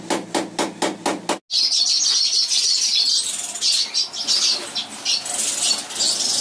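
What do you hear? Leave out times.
Hammer nailing a wooden frame.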